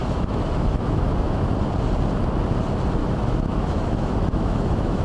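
Airflow buffeting the microphone of an onboard camera on a radio-controlled model plane in flight: a steady, low rushing noise with no clear motor tone.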